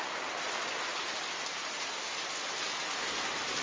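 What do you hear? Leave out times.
Heavy tropical downpour falling steadily on flooded streets: a loud, even hiss of rain with no let-up.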